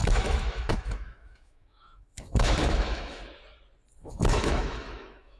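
Medicine ball thrown hard into a block wall three times, about two seconds apart, each hit a loud thud that echoes around the gym, with a smaller knock shortly after the first.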